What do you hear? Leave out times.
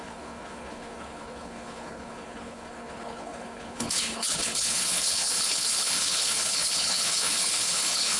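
Lincoln Weld Pack 100 flux-core wire-feed welder pulling a bead along a bevelled butt joint in steel flat bar.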